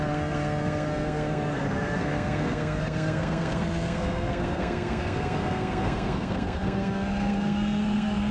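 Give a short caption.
100cc go-kart engine heard from onboard with wind rush.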